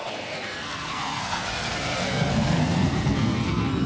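Jet aircraft flying past: a steady roar with a whooshing sweep running through it, the low rumble growing louder toward the end.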